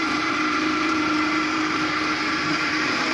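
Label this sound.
band saw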